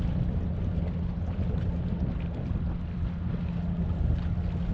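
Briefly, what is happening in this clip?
Wind buffeting the microphone, a steady low rumble, over a faint constant low hum.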